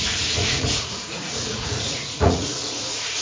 Soundscapes > Indoors
You can hear someone running a bath, that is, filling a bathtub with water. Microphones were placed in the hallway outside the bathroom to capture more ambient sound, and only one microphone was placed directly in the bathroom. However, the single tracks of this are also available.